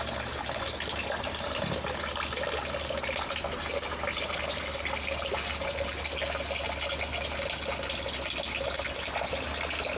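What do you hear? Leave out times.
Water trickling steadily and splashing lightly.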